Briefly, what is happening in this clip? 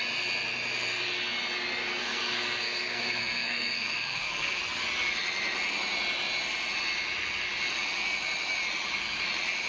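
DeWalt rotary polisher with a wool pad running steadily on car paint, its motor whine wavering in pitch at times as the pad is worked across the surface.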